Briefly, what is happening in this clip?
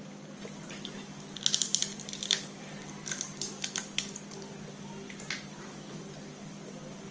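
Cooked Dungeness crab shell being cracked and picked apart by hand.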